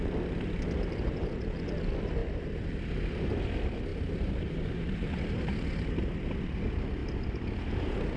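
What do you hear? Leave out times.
Motorcycle engine running at highway speed under heavy wind buffeting on the helmet-mounted microphone, the engine note holding fairly steady with small shifts in pitch.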